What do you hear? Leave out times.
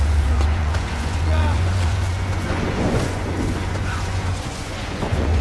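Action-film sound mix of a moving truck in a storm: a deep steady rumble under wind and road noise, with short strained vocal sounds from the men.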